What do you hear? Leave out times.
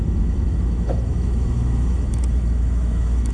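Road traffic passing close by, motorcycles and trucks, heard as a steady deep rumble of engines and tyres.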